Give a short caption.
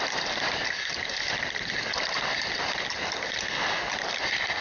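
Kick scooter rolling along a paved lane: a faint, steady rolling hiss from the wheels with many small rattling clicks.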